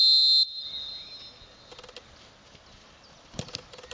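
Referee's whistle: one short, loud, high blast for about half a second, signalling the restart. About three and a half seconds later a football is kicked with a sharp thud.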